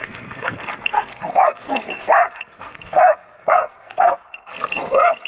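Hunting dog barking at a cornered wild boar, holding it at bay: about eight short, sharp barks at irregular intervals.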